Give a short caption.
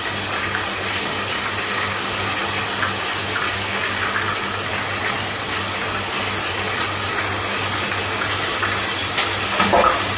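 Chicken frying in hot oil under the glass lid of a frying pan.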